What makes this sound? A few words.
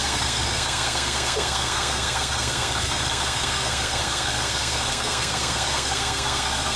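lathe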